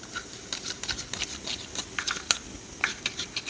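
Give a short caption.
Plastic spoon stirring and scraping sticky glue slime inside a small plastic cup, just after the contact-lens-solution activator has gone in: faint, irregular light clicks and scrapes.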